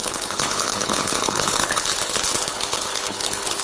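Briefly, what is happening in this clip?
Stick (electrode) arc welding: the arc crackles and sizzles steadily as a bead is run around a broken steel disc-harrow part. A short burst comes first.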